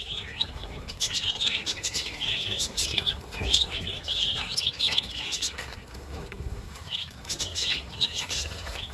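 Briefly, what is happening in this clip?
A large flock of budgerigars chattering and warbling without a break, with wings flapping as birds fly in and land.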